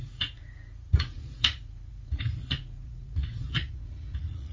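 A 4-inch brayer rolled back and forth through paint on a gel printing plate, giving faint sticky clicks at irregular intervals, roughly every half second, over a low steady hum.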